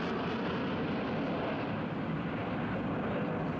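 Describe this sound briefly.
Jet noise from a formation of Aermacchi MB-339 PAN trainers, each with a Rolls-Royce Viper turbojet, flying overhead.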